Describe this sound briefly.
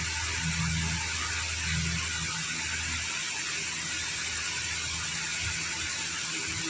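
Steady hiss with a low hum that swells and fades several times.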